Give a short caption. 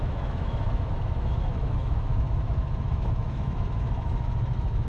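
Road and traffic noise of a car driving along a city street: a steady low rumble of tyres and engine.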